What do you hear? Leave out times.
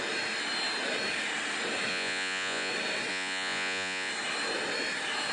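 Vacuum cleaner running steadily with a high whine, its nozzle worked over a cat's fur.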